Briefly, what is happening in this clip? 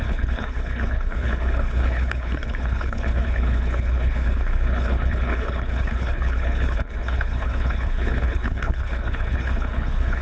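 Go-kart engine running as the kart laps, heard steadily with a heavy low rumble from wind and vibration on a camera fixed to the kart's front plastic fairing.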